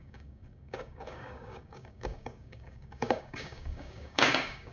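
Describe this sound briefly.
Hobby knife cutting the plastic shrink wrap on a booster box: light clicks and short scrapes of the blade on the film.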